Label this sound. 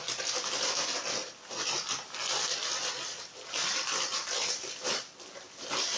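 plastic bag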